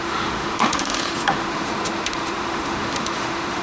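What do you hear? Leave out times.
Small precision screwdriver working the tiny screws out of a DJI Phantom 2 Vision+ gimbal's aluminium back cover: scattered light metallic clicks and scrapes at irregular intervals, over a faint steady hum.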